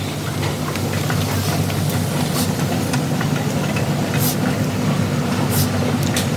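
Steady low mechanical hum of a subway station, with scattered light clicks of footsteps.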